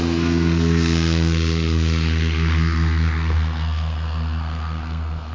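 Propeller-driven light aircraft engine running with a steady low drone, with a rushing hiss that swells about a second in and slowly fades.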